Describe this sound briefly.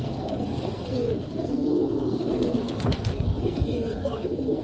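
Domestic pigeons cooing: a continuous low, warbling coo, with a few faint clicks.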